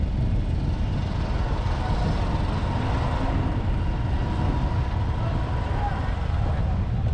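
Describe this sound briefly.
Steady low rumble of road and engine noise from a vehicle driving slowly along a dirt street, with passing traffic and street noise around it.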